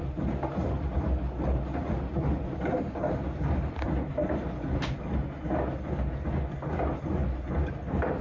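Siemens front-loading washing machine in its wash cycle: the motor turns the drum with a low hum while the wet pillow and sudsy water slosh and splash irregularly. The drum slows to a stop near the end.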